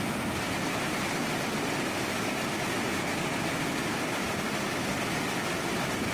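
A large waterfall pouring, a steady rush of falling water. It cuts out for an instant about two-thirds of the way through, then carries on.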